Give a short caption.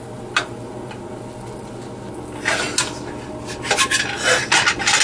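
A spatula scraping and tapping against a nonstick frying pan as pancakes are flipped and lifted out: scattered clicks and scrapes.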